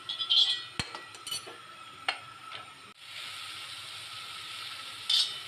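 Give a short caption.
Steel spoon scraping and stirring green chillies roasting in hot oil in an iron kadhai.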